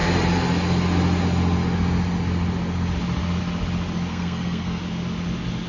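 Class 158 diesel multiple unit pulling away from the platform, its underfloor diesel engines running with a steady low hum that slowly fades as the train moves off.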